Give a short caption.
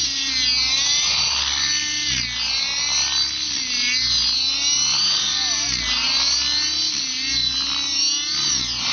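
RC Compass Knight model helicopter flying aerobatics: its engine and rotor whine run continuously.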